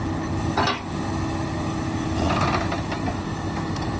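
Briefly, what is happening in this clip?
Komatsu PC400LC-7 excavator's six-cylinder diesel engine running at a steady speed while the boom and arm are worked.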